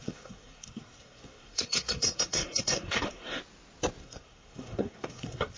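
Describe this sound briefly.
A homemade serrated filter wrench clinking against a transmission's spin-on oil filter as it is worked onto the filter.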